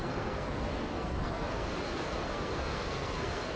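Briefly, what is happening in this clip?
Steady rushing noise of a rain-swollen, muddy river flowing fast, heaviest in a low rumble.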